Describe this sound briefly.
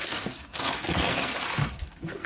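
Tissue paper rustling and crinkling as shoes are pulled out of a shoebox.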